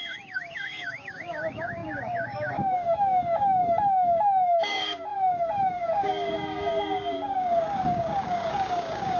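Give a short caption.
Sirens of a police and escort vehicle convoy, several at once.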